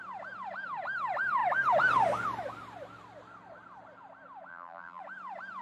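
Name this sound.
siren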